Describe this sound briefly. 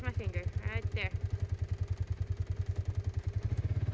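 A vehicle engine running with a low, evenly pulsing throb.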